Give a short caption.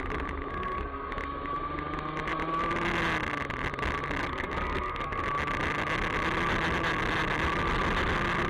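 Rotax DD2 kart's 125 cc two-stroke engine, heard onboard at racing speed.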